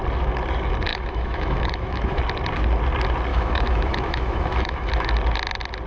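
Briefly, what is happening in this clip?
Bicycle riding on an asphalt trail, heard from a bike-mounted camera: a steady low rumble of wind on the microphone and tyres on the pavement, with frequent small rattles and clicks from bumps in the surface.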